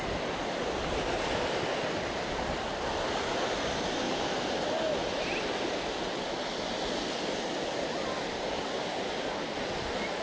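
Sea waves washing onto the beach, a steady rush of surf, with some wind buffeting the microphone.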